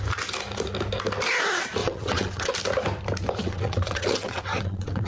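Packing tape being pulled off a handheld tape-gun dispenser and pressed onto a cardboard box to seal it, with the scrape and rip of the tape unrolling and the box being handled.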